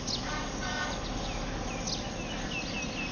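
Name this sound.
helicopter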